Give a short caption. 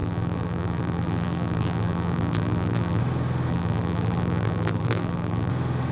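Honda EU3000is inverter generator's single-cylinder engine running steadily with an even hum.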